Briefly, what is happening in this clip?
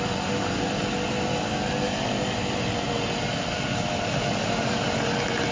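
A small engine running steadily at an even pitch.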